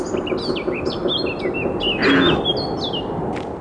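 Small birds chirping in many quick, high chirps, with one short, louder rough sound a little over two seconds in.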